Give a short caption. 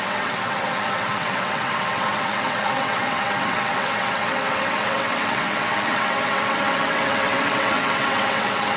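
Self-propelled forage harvester chopping whole-crop cereal silage, with a tractor and trailer running alongside: a steady drone of engines and chopping machinery with several held tones, growing gradually louder as the machines come closer.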